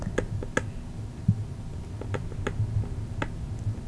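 Soft, irregular clicks, about a dozen, from the computer input device as handwriting is drawn stroke by stroke in a paint program.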